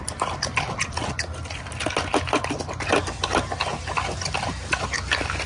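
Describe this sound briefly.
Pot-bellied pig eating cereal from a stainless steel bowl: continuous crunching and chewing, with many sharp, irregular clicks.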